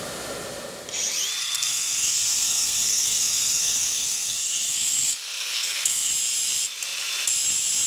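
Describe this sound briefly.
A power grinder running with its wheel grinding into cast iron, cutting a groove along the crack of a broken post hole digger part to prepare it for welding. Early on it gives a steady ringing whine.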